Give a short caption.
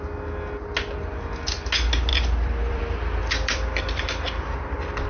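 Metal clinks and scrapes of a screwdriver prying at a tractor's steel rear-axle bearing retainer to work it loose.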